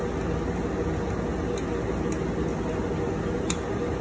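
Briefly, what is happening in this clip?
Steady fan and air-conditioning hum of an equipment room, with a few faint clicks from handling the plastic fan tray parts.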